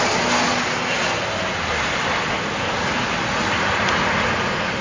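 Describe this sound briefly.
Boeing 737-900ER jet airliner landing.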